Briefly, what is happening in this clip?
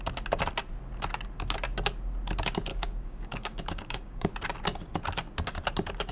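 Continuous typing on a Topre REALFORCE R2 keyboard with non-silenced 45 g electrostatic capacitive switches: a dense run of key clacks, with a couple of brief pauses.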